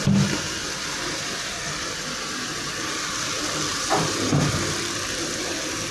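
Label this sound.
pouring milk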